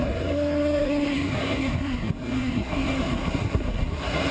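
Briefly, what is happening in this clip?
2006 Suzuki GSX-R 750's inline-four engine running hard, heard from the bike itself.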